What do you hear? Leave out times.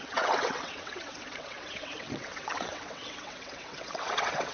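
Shallow stream trickling and gurgling over stones, with a few louder splashing gurgles now and then.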